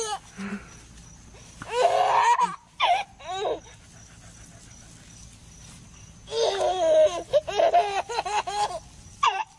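A toddler laughing in high-pitched bursts of giggles: a short spell at the start, another about one and a half to three seconds in, and a longer run of laughter from about six seconds in.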